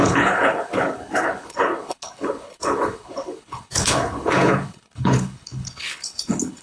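Plastic K'nex rods and connectors clicking and clattering as they are handled and snapped together by hand, in an irregular string of short clicks with brief pauses between them.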